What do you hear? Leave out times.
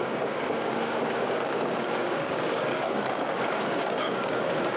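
Caterpillar hydraulic excavator working: the diesel engine runs steadily with a held hum, and there are a few sharp metallic clanks.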